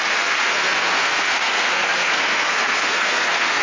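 Audience applauding, a steady dense clapping throughout.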